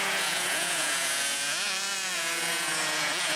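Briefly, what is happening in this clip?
Several tuned Yamaha RX-King two-stroke single-cylinder motorcycles racing at high revs, their buzzing engines overlapping, with the pitch rising and falling again and again as they accelerate and ease off.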